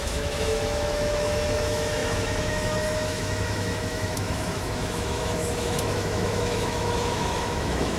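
Traction motors and Bombardier MITRAC IGBT inverter of a DB Class 422 electric multiple unit whining as the train runs, heard from on board: several thin tones that drift slowly in pitch over a steady low rumble from the running gear.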